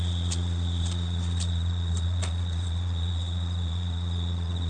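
Holden VY Commodore S's 3.8-litre V6 idling steadily through its stock exhaust, warm after a drive, as a low even hum at the tailpipe. Crickets trill continuously over it.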